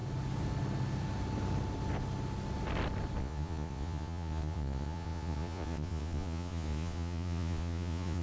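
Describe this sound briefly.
Sportfishing boat running fast: a steady engine drone with the rush of its wake and wind buffeting the microphone.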